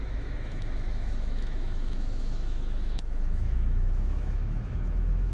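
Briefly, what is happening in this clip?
London double-decker bus heard from its upper deck.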